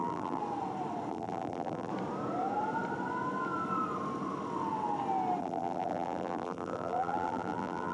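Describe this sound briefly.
Fire truck sirens on a slow wail.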